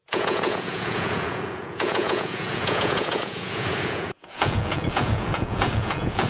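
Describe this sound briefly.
Breda Model 30 light machine gun firing long bursts of automatic fire.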